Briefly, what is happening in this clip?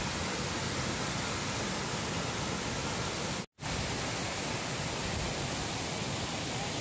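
Tangle Falls cascading over rock.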